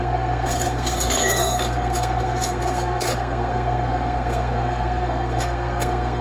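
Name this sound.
canning jars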